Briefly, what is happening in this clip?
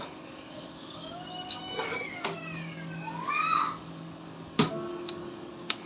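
A few short pitched animal cries.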